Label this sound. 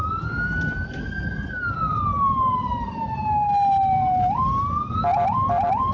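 siren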